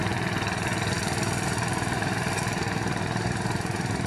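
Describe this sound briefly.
VST Shakti 130 DI power tiller's single-cylinder diesel engine running steadily under load as its cage wheels work through paddy mud.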